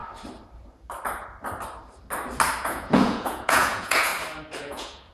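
Table tennis ball clicking off bats and bouncing, a string of sharp ticks, with footsteps and shoe scuffs on a wooden floor loudest in the middle.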